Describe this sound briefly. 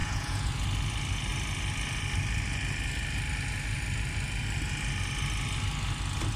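Engines idling.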